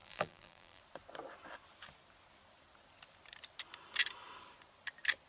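A fountain pen being picked up and uncapped: a scattering of small, sharp plastic clicks, the loudest about three and a half seconds in and a quick pair near the end, with soft rustling of paper and sleeve between them.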